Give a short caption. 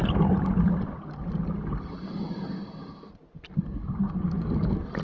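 Underwater breathing through a diver's scuba regulator.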